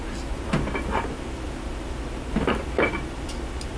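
A few light clicks and knocks of small objects being handled, the sharpest about three seconds in.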